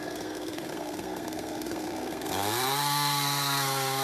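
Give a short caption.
Two-stroke gas chainsaw running hard and cutting through a pine trunk. Its engine pitch wavers and dips as the chain bites into the wood.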